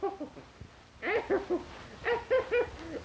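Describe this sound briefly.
A string of short, squeaky, cat-like vocal calls, each rising and falling quickly.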